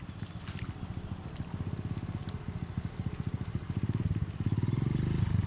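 An engine running close by, a rapid low firing pulse that gets louder and fuller in the last second or so.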